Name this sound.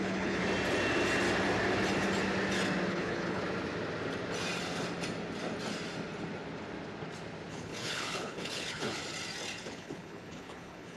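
diesel locomotive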